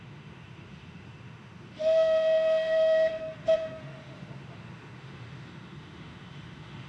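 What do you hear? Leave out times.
Miniature Hunslet 0-4-0 saddle-tank steam locomotive sounding its whistle.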